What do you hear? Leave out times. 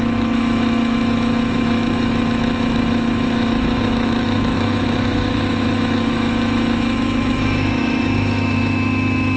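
Radio-controlled copter running and hovering, heard up close from a camera mounted on it: a loud, steady hum with a high whine over it that hardly changes in pitch.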